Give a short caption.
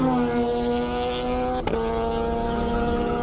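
Yamaha FZ25's single-cylinder four-stroke engine running at highway cruising speed, heard over wind rush. Its note drops in pitch in steps as the bike slows.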